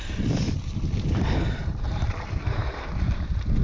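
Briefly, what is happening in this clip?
Mountain bike riding down a rocky, gravelly trail: tyres rolling and crunching over loose stones while the bike rattles over bumps, with a steady rush of wind on the camera microphone.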